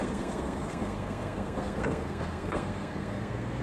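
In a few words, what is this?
tram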